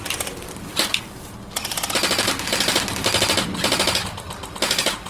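Airsoft electric guns (AEGs) firing at close range. A few single shots come first, then from about one and a half seconds in several rapid full-auto bursts of fast mechanical clacking.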